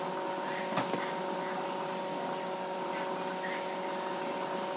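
Steady electrical hum with several fixed tones over a faint hiss, and a light knock about a second in.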